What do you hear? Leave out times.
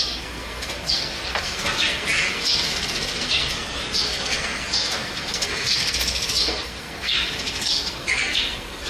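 Small birds chirping.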